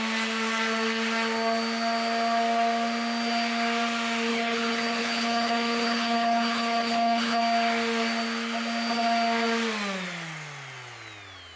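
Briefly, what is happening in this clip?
Electric palm sander running steadily against a wooden 2x4: a motor hum under a scratchy sanding rasp.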